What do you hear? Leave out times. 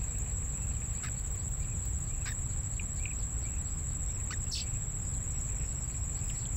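Steady high-pitched insect drone.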